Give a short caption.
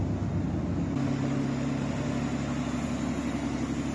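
Heavy diesel engine of a truck-mounted water well drilling rig, idling steadily.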